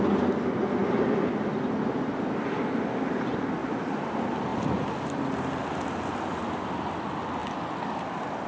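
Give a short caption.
Steady outdoor rumble of vehicles, its character changing abruptly several times.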